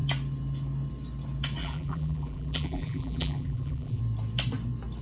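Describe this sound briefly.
Eating noises: scattered sharp clicks and smacks of the mouth and fingers while seafood is eaten by hand.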